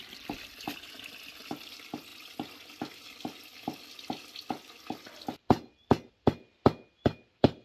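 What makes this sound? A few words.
cleaver chopping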